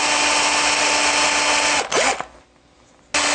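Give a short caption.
Cordless drill running in reverse to bore a small eye socket into a carved wooden crankbait body.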